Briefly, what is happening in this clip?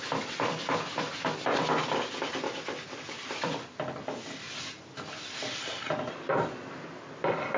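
Shellac-finished wooden cabinet door being buffed by hand with fine steel wool and paste wax.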